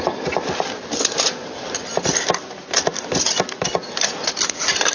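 Irregular light clicks and small metallic clinks from hand work on an accordion's keyboard and pallet mechanism.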